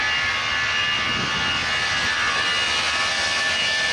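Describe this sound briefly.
Airbus A320-232's twin IAE V2500 turbofan engines spooling up for takeoff.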